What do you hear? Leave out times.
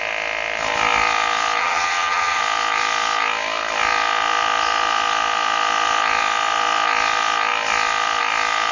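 Airbrush compressor running with a steady electric buzz, under the hiss of air and paint spraying from the airbrush.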